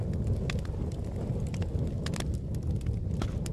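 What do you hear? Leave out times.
Wood fire burning in a fireplace.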